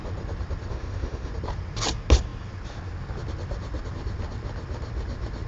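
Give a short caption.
Colored pencil rubbing across paper in quick repeated strokes.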